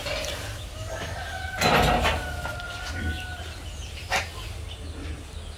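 A rooster crowing, one long held note about two and a half seconds in after a shorter call earlier, over a low steady hum. A brief louder noisy burst comes near two seconds and a single click near the end.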